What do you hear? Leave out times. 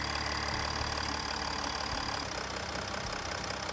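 Mercedes-Benz E320 CDI diesel engine idling steadily just after starting, run after an oil change to circulate the fresh oil.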